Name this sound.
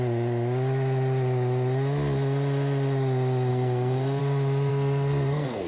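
chainsaw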